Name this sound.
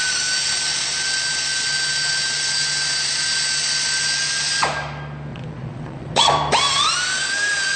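air ratchet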